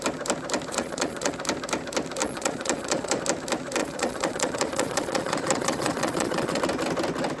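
Serger (overlock machine) running, sewing a two-thread flatlock blanket stitch through fabric and wash-away stabilizer, with a faint, steady, rapid mechanical clatter. It stops shortly before the end.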